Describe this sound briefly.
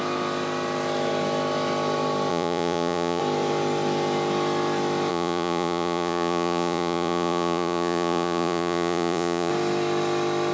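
Steady machine drone, an even hum with several tones.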